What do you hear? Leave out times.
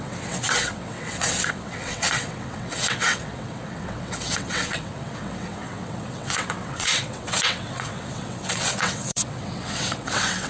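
Kitchen knife chopping an onion on a cutting board.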